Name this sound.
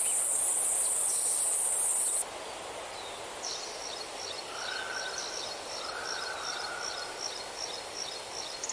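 insect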